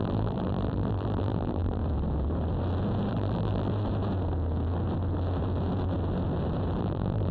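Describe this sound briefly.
Loud, steady whir of a camera drone's propellers and motors, picked up by its own onboard microphone, with a strong low hum under the rushing noise as it descends.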